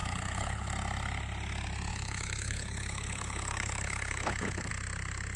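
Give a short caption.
Swaraj 963 FE tractor's three-cylinder diesel engine running steadily while pulling a tine cultivator through soil. It grows gradually fainter as the tractor moves away.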